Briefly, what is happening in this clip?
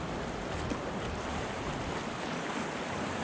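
Steady rushing of shallow river rapids around a canoe running downstream.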